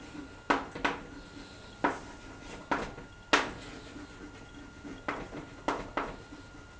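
Chalk tapping and scraping on a blackboard as words are written: about eight short, sharp taps at uneven intervals, over a steady background hiss with a faint steady whine.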